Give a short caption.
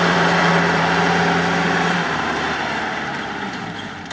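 Kubota M6040 tractor's four-cylinder diesel engine running as it tills a field with a rotary tiller, fading and swelling as the tractor moves away and back.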